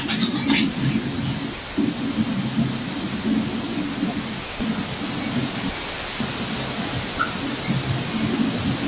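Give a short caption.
Steady low rumbling noise with a hiss over an open microphone line, the rumble surging unevenly like air buffeting the mic.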